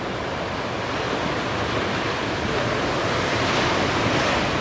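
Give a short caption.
Large ocean waves breaking.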